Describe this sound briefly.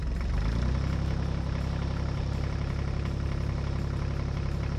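Tractor engine sound running steadily at a low pitch.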